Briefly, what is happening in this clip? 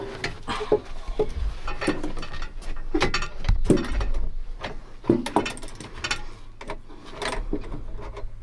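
Hand tools clicking and clanking irregularly against metal fittings as the refrigerant line couplings are tightened.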